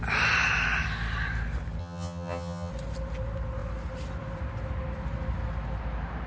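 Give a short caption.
Steady low rumble of distant road traffic.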